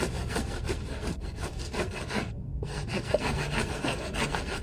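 Hand saw cutting through wood in quick back-and-forth strokes, several a second, pausing briefly about halfway through.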